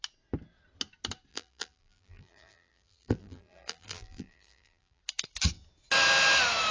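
Ratcheting wire crimper clicking sharply several times as ring terminals are crimped onto a wire. About six seconds in, a heat gun switches on and blows loudly, its whine falling in pitch as it fades near the end.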